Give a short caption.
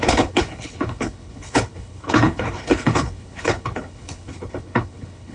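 Plastic parts of a Breville Blend Active personal blender being handled and pressed together: faint, irregular clicks and taps, a piece not yet seating properly.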